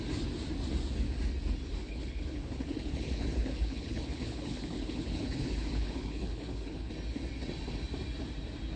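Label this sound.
freight train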